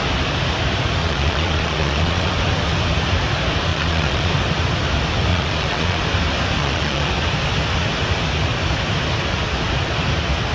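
Steady rush of ocean surf breaking on the reef and shore, mixed with wind.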